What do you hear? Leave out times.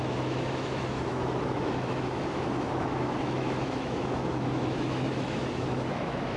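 Outboard motor running steadily, pushing an inflatable boat across calm water: a constant low engine hum under a hiss of water and wind.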